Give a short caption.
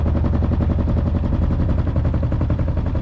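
Predator 224 cc single-cylinder engine of a Swamp Runner mud motor running steadily with the boat under way, a rapid even exhaust putter.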